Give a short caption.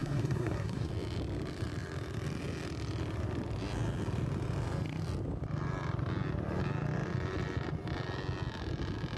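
Small kids' dirt bike engines running close by, the pitch wavering up and down with the throttle.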